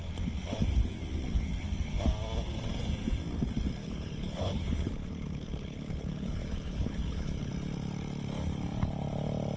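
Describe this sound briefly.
Dirt bike engine running on single-track trail, its revs rising and falling with the throttle, played back at double speed.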